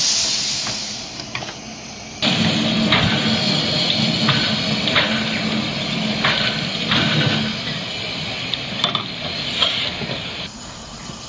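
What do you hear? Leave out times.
Steam hissing from the Romney, Hythe and Dymchurch Railway's 15-inch gauge steam locomotive Northern Chief as it stands on the turntable. The hiss changes abruptly in loudness and tone several times.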